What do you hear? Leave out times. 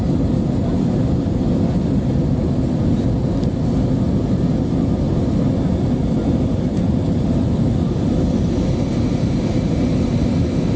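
Jet airliner cabin noise during the climb after take-off: a loud, steady, low rumble of the engines and rushing air.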